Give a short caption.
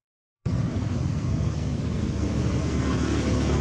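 Steady outdoor background noise with a heavy low rumble and no distinct calls.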